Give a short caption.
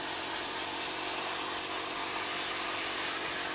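Small electric pressure washer running steadily with a constant motor hum, its water jet hissing against the aluminium fins of a split air conditioner's evaporator coil as the clogged coil is washed clean.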